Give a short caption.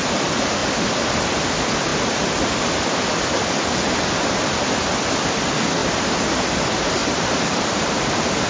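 Kotte Falls, a narrow forest waterfall, pouring steadily onto rocks into its plunge pool: a dense, continuous rush of falling water.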